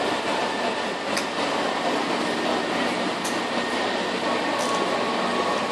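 Ice resurfacer running: a steady mechanical drone with a thin steady whine, a second whine coming in about four seconds in, and a few faint clicks.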